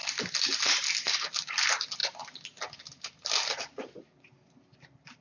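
Trading cards being handled and shuffled by hand: paper rustling with sharp card snaps and clicks for about four seconds, fading to faint ticks near the end.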